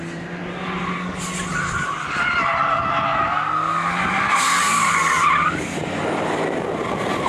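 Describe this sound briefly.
Ford Escort RS Cosworth's turbocharged two-litre four-cylinder driven hard, its revs rising and falling with several lifts off the throttle, while the tyres squeal loudly through the corners.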